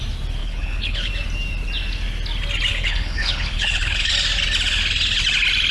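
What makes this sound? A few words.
birds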